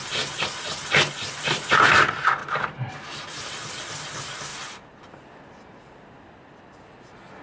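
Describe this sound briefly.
A small wooden button rubbed quickly back and forth by hand on a sheet of sandpaper.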